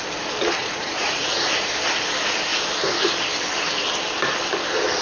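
Marinated beef pieces sizzling in oil and their own juices in a frying pan while being stirred with a wooden spatula, which scrapes and knocks against the pan a few times. The sizzle grows louder about a second in and cuts off suddenly near the end.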